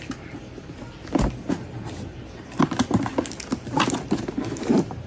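Cardboard product box being handled and turned over in the hands: irregular soft rubbing, scraping and light knocks.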